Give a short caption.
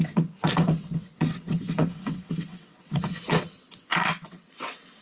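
Small metal parts and hand tools clinking and knocking in irregular clusters of sharp clicks, as brake caliper bolts and pins are handled and fitted on a workbench.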